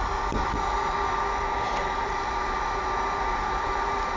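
Steady fan-like whir with a faint steady hum in it, and two sharp clicks close together about half a second in.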